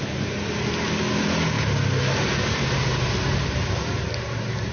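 A motor vehicle's engine passing by, growing louder to a peak about two seconds in and then easing off.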